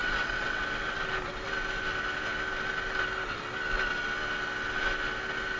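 Simson S51 moped's single-cylinder two-stroke engine running while riding, a steady note over low rumble that dips briefly twice.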